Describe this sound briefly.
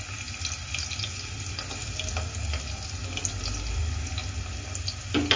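Sliced onions frying in hot mustard oil in a pan: a steady sizzle with fine crackling.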